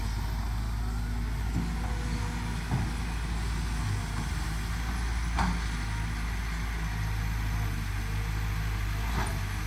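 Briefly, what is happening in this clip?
Kobelco SK200 hydraulic excavator at work: its diesel engine runs steadily under load as the boom and bucket dig and swing.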